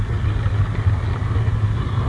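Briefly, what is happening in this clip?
Steady low rumble of an O-scale model streetcar's motor and wheels running along the track, picked up by a camera riding on the car, with a few faint clicks from the rails.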